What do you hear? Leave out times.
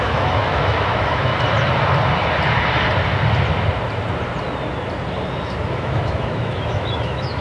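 Jet airliner engines.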